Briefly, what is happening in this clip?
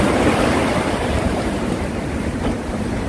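Sea waves washing against the concrete tetrapods of a breakwater, a steady rushing wash.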